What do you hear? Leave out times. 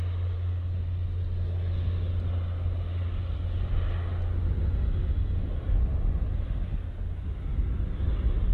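Cessna 208 Caravan's single turboprop engine and propeller at take-off power during the take-off roll and lift-off: a steady low propeller drone with a stack of overtones that fades gradually as the aircraft moves away.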